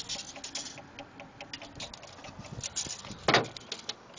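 A hand handling the wooden case of a wall clock: irregular rustles and small clicks, with one louder knock about three seconds in.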